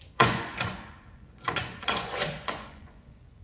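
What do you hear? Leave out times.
Door security chain lock being worked: a run of metallic clicks and rattles.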